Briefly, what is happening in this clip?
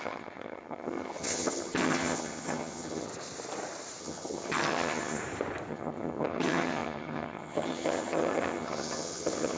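Fireworks going off.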